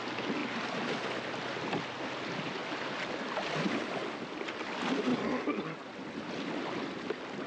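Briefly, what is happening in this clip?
Shallow creek riffle rushing around a paddled kayak's hull, with paddle strokes splashing in the water.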